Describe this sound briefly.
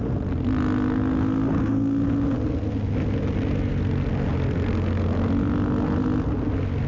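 Yamaha Raptor 660 ATV's single-cylinder four-stroke engine, breathing through aftermarket Yoshimura pipes. It accelerates hard, rising in pitch, drops back at each upshift, and pulls up again, over and over.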